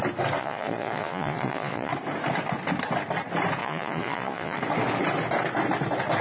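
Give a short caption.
Large open fire burning at a shopfront, with a dense, continuous crackling over a steady rush of noise.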